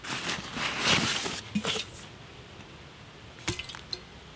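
Nylon backpack rustling as gear is pulled from its pockets, then a sharp tap near the end as a metal water bottle is set down on the ground.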